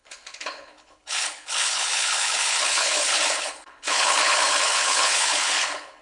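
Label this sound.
power drill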